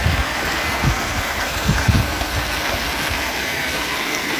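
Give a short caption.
Shallow hot-spring runoff stream running over mud and stones, a steady rush of water with a few soft low thumps.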